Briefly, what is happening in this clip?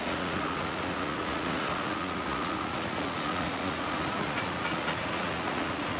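Cat 345CL hydraulic excavator working under load as it digs blasted rock: a steady engine and hydraulic drone with a faint whine that comes and goes, and occasional clanks of rock against the bucket.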